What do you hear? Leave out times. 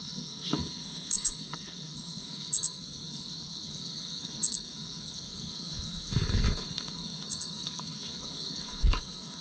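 Outdoor feeder ambience: a steady high insect chorus.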